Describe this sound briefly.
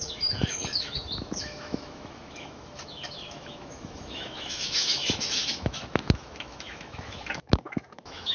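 Satyr tragopans pecking grain off a concrete floor: irregular sharp taps of their beaks.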